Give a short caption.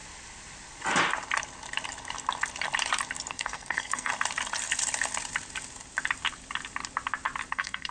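Tempura frying in a small pot of hot oil: batter-coated pieces sizzle and crackle, the crackling swelling each time a new piece is lowered in.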